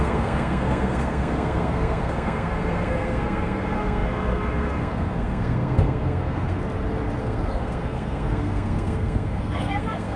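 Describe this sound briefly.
Steady city street traffic: cars and trucks running along the road with a continuous engine and tyre rumble.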